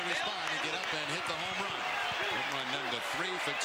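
Ballpark crowd noise: men's voices talking over a steady murmur, with a few short sharp knocks or claps scattered through.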